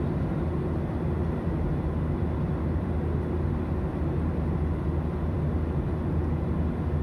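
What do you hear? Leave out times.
Boeing 737 cabin noise in flight, heard inside the cabin from a window seat beside the engine: a steady low rumble of jet engines and airflow with a constant hum, unchanging throughout.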